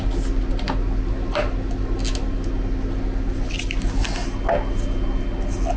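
A plastic lid being handled and pressed onto a paper cup: a few light ticks and two sharp snaps, about one and a half seconds in and near five seconds, the second the louder, over a steady low hum.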